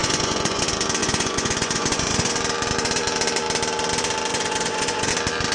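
Rovan 30.5cc two-stroke engine of a 1/5-scale RC buggy idling steadily during break-in, a fast, even run of exhaust pulses.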